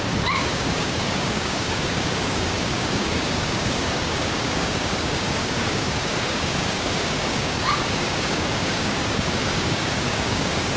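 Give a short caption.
Steady hiss throughout.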